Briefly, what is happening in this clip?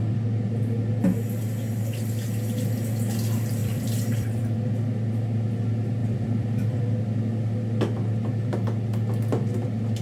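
A steady low hum of a kitchen appliance motor or fan.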